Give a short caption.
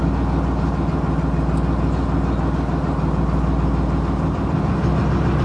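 Narrowboat's diesel engine idling steadily.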